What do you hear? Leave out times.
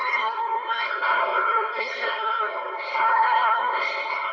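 Church bells chiming.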